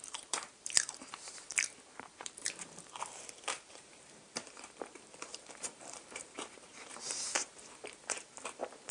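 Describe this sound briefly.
Close-up biting and chewing of a chocolate-coated ring doughnut with a crunchy rice-crisp topping: a steady run of small crisp crunches and chewing clicks.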